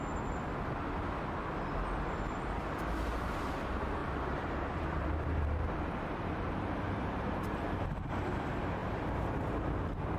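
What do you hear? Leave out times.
Jet noise from an McDonnell Douglas MD-82's two rear-mounted Pratt & Whitney JT8D-217-series low-bypass turbofans at takeoff thrust, a steady loud roar through the takeoff roll up to rotation. It grows slightly louder over the run.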